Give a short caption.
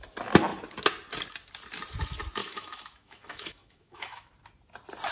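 Hard plastic toy containers being handled and opened close to the microphone: irregular clicks, taps, clatters and rustles of plastic.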